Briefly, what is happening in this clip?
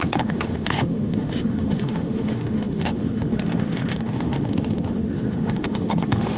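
Hands handling a football helmet's padding and plastic shell.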